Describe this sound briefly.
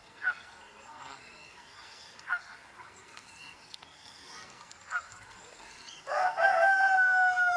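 Birds calling.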